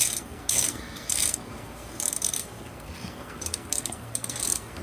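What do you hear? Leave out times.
Rapid light clicks and clinks of filter fittings and tools being handled and tightened.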